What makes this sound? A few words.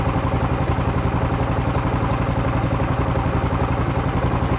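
motorcycle engine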